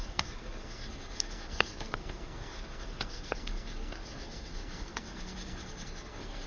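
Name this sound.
stylus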